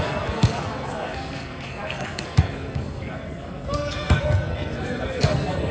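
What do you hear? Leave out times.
Volleyball being struck and bounced in a gymnasium, sharp smacks scattered through a rally, with players shouting and calling out among the hits and the sound echoing in the hall.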